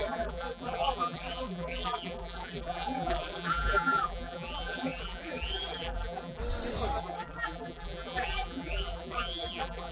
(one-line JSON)
{"title": "2 carroça. portugal-spain border (A.Mainenti)", "latitude": "40.61", "longitude": "-6.84", "altitude": "767", "timezone": "Europe/Berlin"}